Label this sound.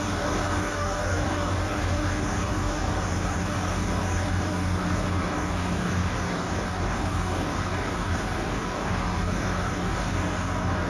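excavator engine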